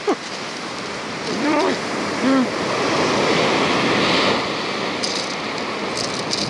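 Sea wave breaking and washing up a shingle beach: a hiss that swells over a couple of seconds, peaks around the middle, then slowly fades.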